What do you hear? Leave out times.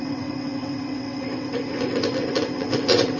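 Metal-turning lathe starting up.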